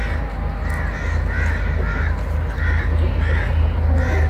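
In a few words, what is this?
guineafowl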